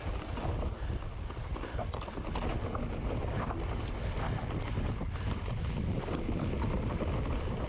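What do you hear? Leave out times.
Wind buffeting the microphone: a heavy low rumble under a steady rushing noise.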